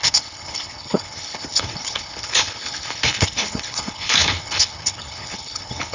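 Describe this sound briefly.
Steady shrill insect chorus, like crickets, holding two high pitches, with several sharp knocks or taps scattered through it.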